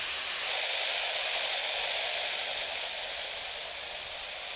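Rushing radio static from an air-band receiver, opening suddenly about a second in and slowly fading, between controller transmissions.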